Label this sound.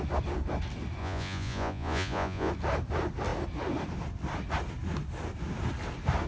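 cloth rubbing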